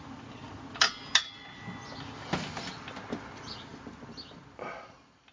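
Sharp clicks and knocks of a pressure-washer hose and its brass fitting being handled at a hose reel, two close together about a second in and another a moment later, fading out near the end.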